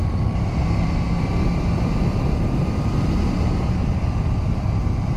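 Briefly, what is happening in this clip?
KTM 790 Duke's parallel-twin engine running at road speed, its note rising and falling with the throttle.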